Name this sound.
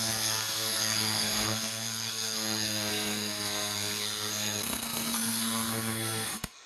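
angle grinder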